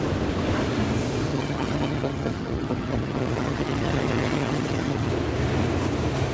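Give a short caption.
Double-stack container train's well cars rolling past at speed: a steady, loud rumble of steel wheels on rail, with scattered clicks and clatter from the wheels.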